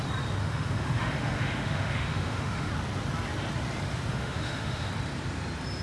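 Motorcycles and pickup trucks in a slow convoy passing along a street, a steady low engine and traffic rumble. Scattered voices of onlookers over it.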